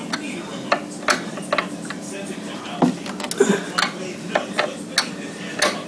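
Screwdriver working a screw in a table's corner bracket: irregular sharp clicks and ticks as the tool turns and knocks in the screw head, the loudest near the end.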